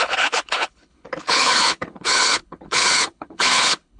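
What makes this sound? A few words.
drill press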